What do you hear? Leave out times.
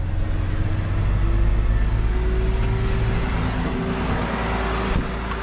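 Kenworth T270 rollback tow truck's diesel engine running as the truck is driven forward.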